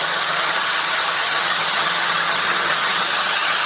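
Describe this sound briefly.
Handheld angle grinder running continuously with a high motor whine, its abrasive disc grinding steel tubing to strip powder coat and round off sharp edges.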